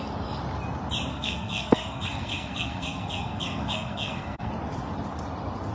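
A bird singing a quick run of about a dozen short, high chirps, evenly repeated about three times a second. A single sharp click comes about one and a half seconds in.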